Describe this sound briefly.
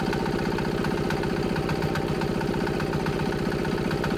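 196cc single-cylinder, air-cooled four-stroke diesel engine running steadily on waste motor oil, with an even, rapid firing beat.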